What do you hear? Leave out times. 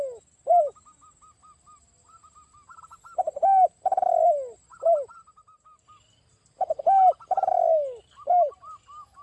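Spotted dove and zebra dove calling.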